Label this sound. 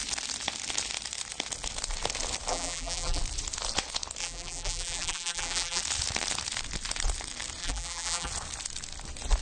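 crackling noise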